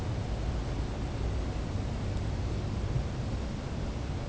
V Drago, Maribor, Slovenia - corners for one minute
one minute for this corner: V Drago